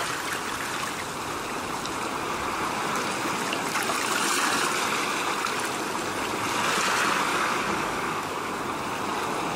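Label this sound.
ocean waves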